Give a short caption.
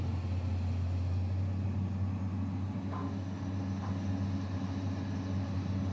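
Komatsu PC200 hydraulic excavator's diesel engine running steadily under load while digging, a strong low hum, with a few short knocks and clanks from the working machine.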